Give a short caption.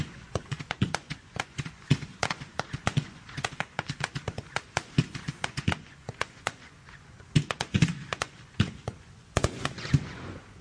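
Firework batteries firing in rapid succession.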